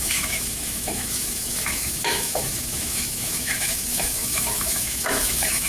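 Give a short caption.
Kohlrabi and shallots sautéing in butter in a pan, sizzling steadily, with scattered clicks of a utensil against the pan as they are stirred.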